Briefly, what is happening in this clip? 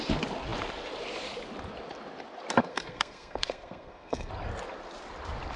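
Steady rush of a flowing river's current.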